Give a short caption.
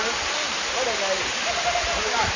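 A small waterfall cascading over rock ledges, making a steady rushing hiss.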